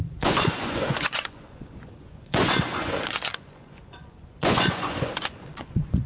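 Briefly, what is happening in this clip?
Madsen M47 bolt-action rifle in .30-06 firing ten shots.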